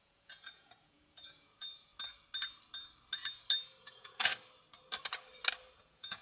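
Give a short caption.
Metal fork clinking and scraping against a ceramic bowl.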